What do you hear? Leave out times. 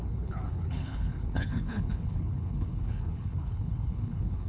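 Steady low rumble of road and engine noise inside a moving car's cabin, with brief snatches of quiet talk.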